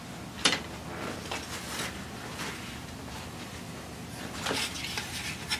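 Light handling noise of a small wooden model boat hull being worked by hand on a bench: a sharp click about two-thirds of a second in, a few faint scrapes, then a quick cluster of clicks and taps near the end.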